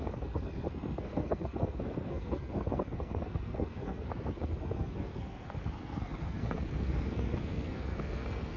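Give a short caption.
Universal 18-inch wall fan running, its airflow blowing straight onto the microphone as a loud, rough wind rumble.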